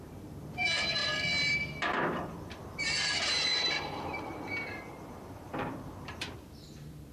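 A door creaking open with two squealing creaks, each about a second long, and a sharp latch knock between them. Lighter clicks follow near the end.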